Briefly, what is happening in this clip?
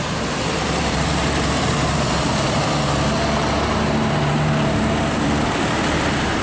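A procession of farm tractors drives past close by, a continuous mix of diesel engines and tyres hissing on the wet road.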